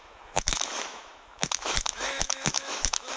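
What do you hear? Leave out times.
A timed series of pistol fire: a couple of dozen sharp gunshot cracks, unevenly spaced and of differing loudness, some almost on top of each other, as the shooter's own pistol and others along the firing line shoot together.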